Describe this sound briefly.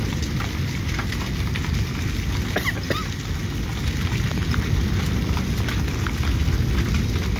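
Steady rain during a thunderstorm, with scattered drops ticking on nearby surfaces over a constant low rumble.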